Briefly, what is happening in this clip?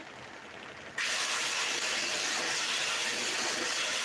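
Homemade belt sander sanding small wooden pieces: a loud, steady hiss of abrasive on wood that drops sharply to a much quieter level in several short breaks.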